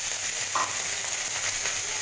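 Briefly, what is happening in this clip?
Cumin seeds and chopped green chilli sizzling steadily in hot oil in a steel kadai, frying a tempering.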